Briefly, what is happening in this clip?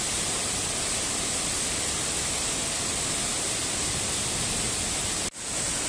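Waterfall's steady rush of falling water.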